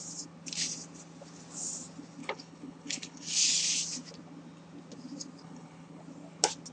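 Kraft cardstock sliding and rustling on a cutting mat as it is handled and creased with a bone folder: a few short swishes, the longest about halfway through, and two light taps.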